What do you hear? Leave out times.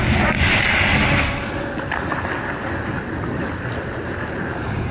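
Ice hockey rink sounds: a steady low rumble with skate blades scraping the ice and a few sharp clacks of sticks and puck.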